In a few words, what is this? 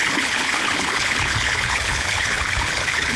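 stream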